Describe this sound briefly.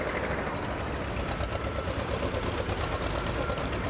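Old diesel tractor engines chugging as tractors drive past one after another, with a rapid hard knocking exhaust beat.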